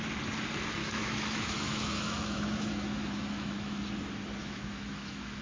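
An engine running with a steady low drone, growing louder to a peak about one and a half to two and a half seconds in and then slowly fading, as of a motor passing by.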